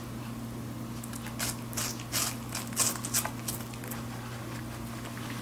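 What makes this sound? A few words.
rabbit eating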